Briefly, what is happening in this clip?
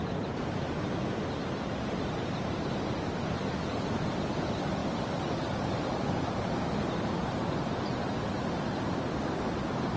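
Ocean surf breaking and washing onto the beach, a steady rushing noise.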